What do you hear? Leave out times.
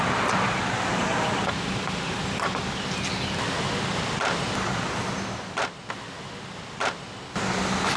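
Plastic push-pin retainers on a car's radiator cover being pried up with a flathead screwdriver: scattered sharp clicks and snaps.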